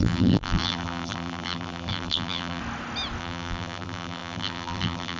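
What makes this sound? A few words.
bird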